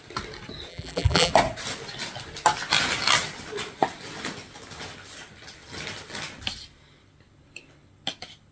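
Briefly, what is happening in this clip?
Plastic yogurt tub being handled.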